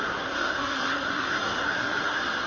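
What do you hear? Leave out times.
Ducati Monster's L-twin engine running at highway cruising speed over a steady rushing noise, its pitch drifting up and down gently with the throttle.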